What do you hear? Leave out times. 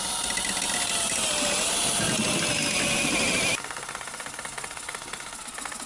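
A cordless drill spins a chimney-sweep brush down a stove flue pipe, with clicking and rattling from the brush inside the pipe.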